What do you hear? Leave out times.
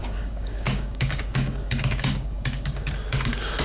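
Typing on a computer keyboard.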